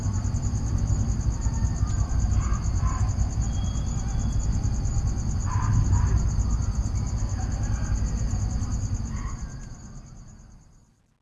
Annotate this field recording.
People singing and drumming somewhere in the village, a motorcycle passing by and sounds of cutlery on table. Recorded with a Sound Devices 702 field recorder and a modified Crown - SASS setup incorporating two Sennheiser mkh 20 microphones.